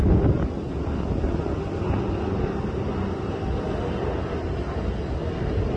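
Boeing 747-400 freighter's four jet engines passing overhead on approach, landing gear down: a steady low rumble.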